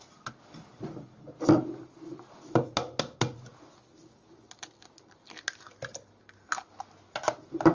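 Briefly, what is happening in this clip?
Eggshells cracking and crunching as brown eggs are broken open by hand over a cup: a series of sharp cracks and snaps, one egg after another.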